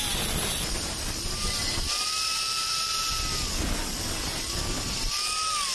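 Angle grinder with an abrasive cut-off disc cutting through a stainless steel tube: a loud, harsh hiss over the motor's whine, which sags in pitch as the disc bites and recovers between. Near the end the grinder comes off the metal and its whine falls away as it spins down.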